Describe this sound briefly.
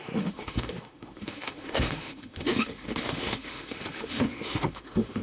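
Football trading cards and their plastic packaging being handled: irregular rustling, crinkling and light clicks.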